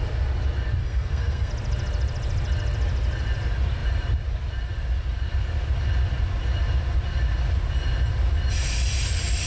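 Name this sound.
freight train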